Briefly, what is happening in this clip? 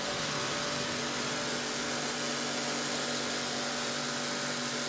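Ruris PRO Power Jet 1900 pressure washer.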